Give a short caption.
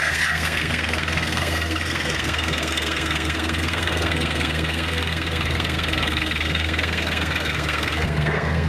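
Heavy diesel engines of an excavator and dump trucks running at work.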